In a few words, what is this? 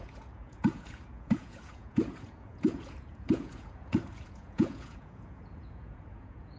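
clonq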